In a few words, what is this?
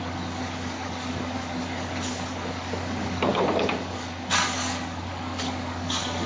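mixer truck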